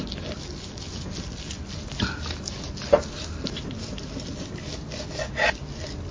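A small knife cutting through roast lamb leg on a wooden cutting board while fingers pull the meat apart, with a few short taps and clicks, the sharpest about halfway through.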